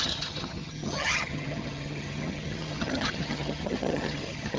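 A soft-sided cooler bag and fishing gear being handled on a steel mesh grate: a few separate bursts of rustling, scraping and knocking, over a steady low hum.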